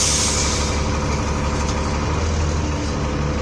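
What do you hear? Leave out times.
Diesel engine of a Transbus ALX400 Trident double-decker bus heard from inside the passenger saloon. It runs steadily at idle.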